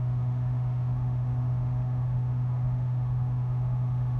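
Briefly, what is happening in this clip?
Steady low drone of a car travelling at road speed, heard from inside the cabin: road and engine noise.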